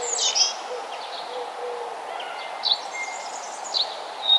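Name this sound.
songbird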